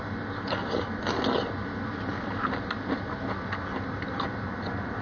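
Biting and chewing a slice of fresh cucumber close to the microphone: a cluster of crisp crunches about a second in, then softer chewing with small wet mouth clicks.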